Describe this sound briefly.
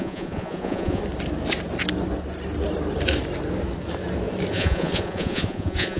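An insect trilling steadily at a high pitch, with irregular sharp clicks throughout.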